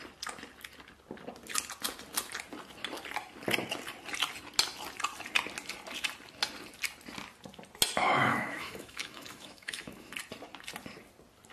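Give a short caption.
A person eating tomato-beef instant noodles: wet chewing and small mouth clicks throughout.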